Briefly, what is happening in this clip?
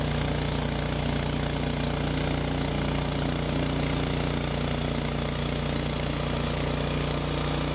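Timbery M120 portable bandsaw mill running steadily, its engine holding a constant note as the blade cuts through a pine log.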